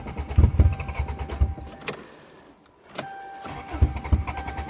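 A cold Toyota GTS engine with no exhaust being cranked by its starter without catching. There is a rapid even chugging with the starter's steady whine over it, a brief stop about two seconds in, then a second cranking attempt. The owner says cars with no back pressure and no exhaust are always hard to start in the cold.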